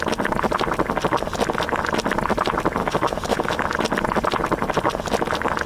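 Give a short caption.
Water boiling in a pot: a steady, continuous bubbling.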